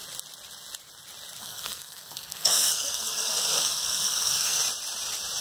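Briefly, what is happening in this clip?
Pumpkin flowers in rice batter sizzling as they shallow-fry in oil in a pan, with a few faint scrapes of a spatula turning them.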